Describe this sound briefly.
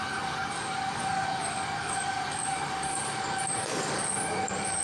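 City street traffic: a constant hum of vehicles.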